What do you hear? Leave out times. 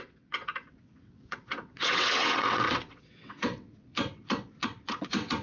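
Hand ratchet clicking in quick runs as bolts are wound.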